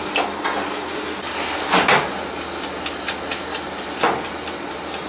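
Foil-wrapped pork tray put back into a countertop electric oven and its glass door shut, with a sharp clunk about two seconds in, another click just after four seconds and a few lighter taps, over a steady low hum.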